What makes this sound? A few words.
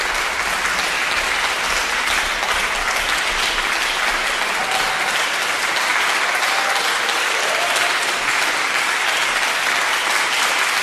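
audience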